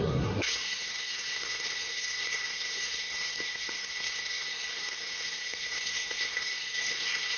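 A fork tapping and scraping faintly against a glass bowl of melted chocolate as dates are dipped, with many small light clicks over a steady hiss and a thin, steady high whine.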